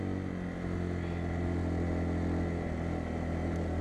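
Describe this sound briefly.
Bajaj Boxer BM 150 single-cylinder four-stroke motorcycle engine running under way on a rough dirt track.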